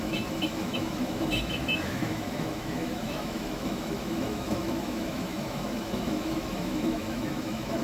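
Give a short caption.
Samosas deep-frying in a large wok of hot oil: a steady sizzle with a low rumble underneath.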